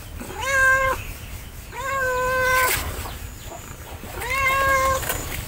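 A black-and-white domestic cat meows three times, each meow rising at the start and then held level for just under a second. The cat is begging for the fried chicken held just above it.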